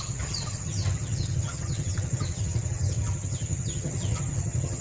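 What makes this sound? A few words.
engine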